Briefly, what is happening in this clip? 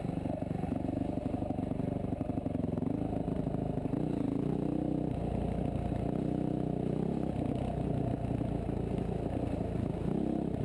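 Honda CRF450R dirt bike's single-cylinder four-stroke engine running loud under way, its pitch rising and falling as the throttle is opened and closed.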